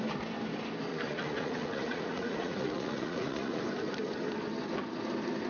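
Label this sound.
kneading machine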